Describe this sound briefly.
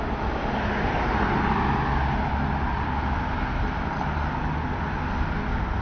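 Road traffic noise.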